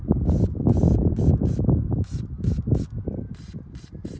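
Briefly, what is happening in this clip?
Aerosol can of WD-40 fast-release penetrating spray hissing through its straw in a dozen or so short bursts onto a corroded brake caliper bleed nipple. A ragged low rumble runs underneath.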